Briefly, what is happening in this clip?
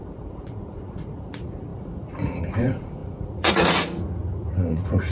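Spanners clinking on the steel axle nut and hub of a moped's rear wheel as the 17 mm axle lock nut is worked loose: sporadic sharp metallic clicks.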